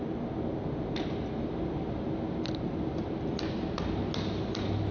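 Steady hum of a concrete parking garage, with four sharp clicks or taps in quick succession a little past halfway through.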